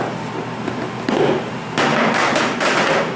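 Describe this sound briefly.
Kitchen work handling utensils or moulds: two sharp knocks.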